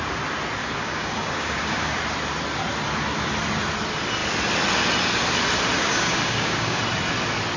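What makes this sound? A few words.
traffic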